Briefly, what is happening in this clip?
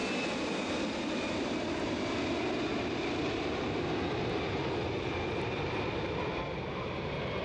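Jet noise from a formation of five Kawasaki C-1 military transports, each with two Pratt & Whitney JT8D turbofans, flying low overhead. It is a steady rushing sound with a high whine that slowly falls in pitch as the planes pass and move away.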